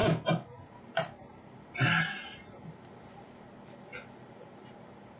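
Hockey trading cards being handled on a table: a few sharp clicks as cards are tapped and set down, and a brief papery rustle about two seconds in, then a couple of faint clicks near the end.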